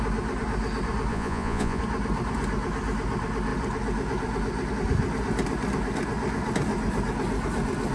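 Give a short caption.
Morris Minor pickup's four-cylinder petrol engine idling steadily on the choke, just after a cold start following months of standing.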